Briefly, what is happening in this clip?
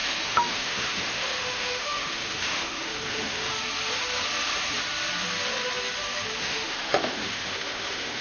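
Rice noodles and bok choy sizzling in a hot nonstick wok, with a steady hiss. They are being stir-fried with a wooden spatula that knocks against the pan now and then, frying the noodles to crisp them.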